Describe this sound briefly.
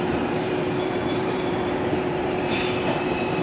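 Bombardier R142 subway car running through a tunnel, heard from inside: a steady rumble with a constant hum, wheels squealing in several stretches, and scattered clicks from wheels over rail joints.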